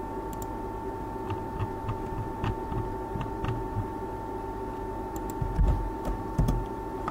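Scattered computer keyboard and mouse clicks, with two louder knocks about five and a half and six and a half seconds in, over a faint steady electrical whine.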